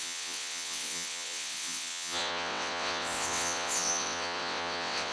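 Steady rain falling in woodland, with scattered light knocks and rustles of wooden sticks being laid onto a shelter frame. About two seconds in, the rain's hiss changes abruptly, becoming duller and fuller. A bird chirps briefly about three and a half seconds in.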